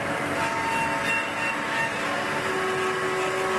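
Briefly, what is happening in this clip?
AMADA H-1080 automatic band saw running, its blade cutting through a round metal bar under coolant. A steady metallic cutting noise with several high ringing tones that come and go.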